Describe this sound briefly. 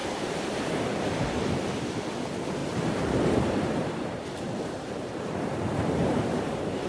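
Small waves washing onto a sandy shore.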